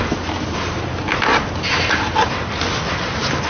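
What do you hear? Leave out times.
Scattered plastic clicks, taps and scrapes as the cabin air filter is pried and slid out of its plastic housing behind an Opel Astra GTC's glovebox.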